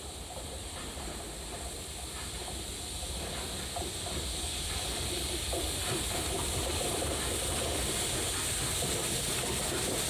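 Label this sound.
steam locomotive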